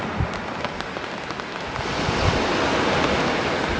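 Rain falling with small waves washing onto a pebble beach: a steady hiss with faint raindrop ticks, swelling about halfway through as a wave comes in.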